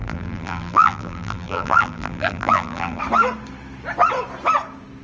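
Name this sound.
dog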